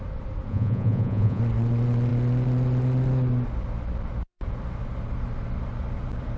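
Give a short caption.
A 1965 Chevrolet Corvair's rear-mounted, air-cooled flat-six engine running while the car is driven along a winding road, mixed with continuous road and wind noise, picked up by a microphone outside the car.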